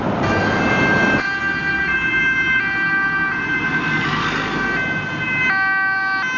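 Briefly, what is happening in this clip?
Emergency vehicles' two-tone sirens alternating between a high and a low note as they pass at speed.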